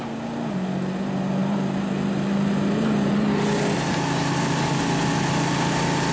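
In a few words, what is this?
race car engine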